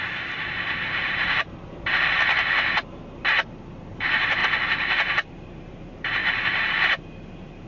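Railway scanner radio giving on-off bursts of hiss, each half a second to two seconds long, as the channel keys up with no voice. Underneath is the low steady rumble of a freight train passing the crossing.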